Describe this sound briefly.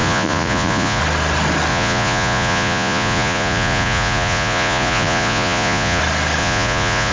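Pontoon boat's outboard motor running steadily while under way: a constant low hum with a faint high steady whine above it, over an even hiss.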